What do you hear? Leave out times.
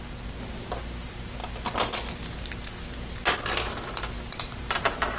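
Scattered light clicks, taps and clinks of a clear palette plate and painting things being handled and set down on a table.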